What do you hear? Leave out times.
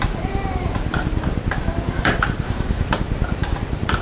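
Brushes and sticks stirring a salt, glue and paint mixture in small plastic cups: scattered light taps and clicks against the cup sides.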